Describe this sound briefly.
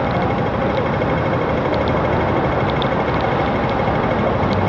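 Steady noise of a wet city street in rain: traffic and tyres on wet road.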